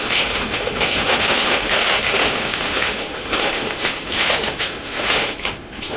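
Plastic snack wrappers crinkling and crackling in quick irregular bursts as a packet of chips and a wrapped fruit cake are opened and handled.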